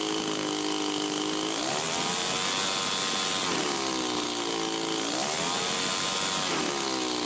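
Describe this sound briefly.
52cc two-stroke petrol engine of a large model aircraft running on the ground and spinning its propeller.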